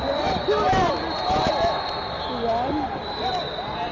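Wrestling on a mat in a large hall: shoes squeak in short chirps and bodies thud against the mat a few times, with voices in the background.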